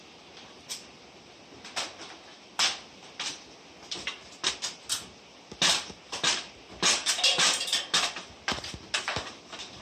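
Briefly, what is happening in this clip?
Irregular sharp knocks and bangs from work on a covered bridge's old wooden roof timbers, coming at times in quick runs, with a couple of brief squeaks.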